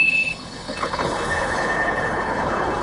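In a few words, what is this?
train door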